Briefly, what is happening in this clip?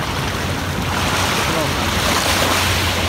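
Small waves washing up onto a sandy, pebbly beach.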